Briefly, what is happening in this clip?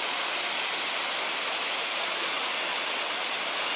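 A narrow mountain waterfall pouring down a rock face, a steady rush of falling water.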